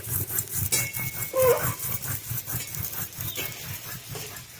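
Stone roller grinding red chillies on a flat stone grinding slab (sil-batta), a rapid rhythmic scraping of stone on stone, about five strokes a second, fading near the end. A short animal call rises and falls about one and a half seconds in.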